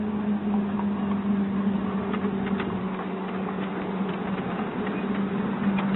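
Ride-on miniature railway train moving off, its wheels clicking lightly over the rails, more often after about two seconds. A steady buzzing hum runs underneath.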